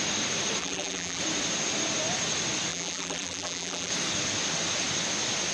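Steady, even rush of water pouring over a waterfall.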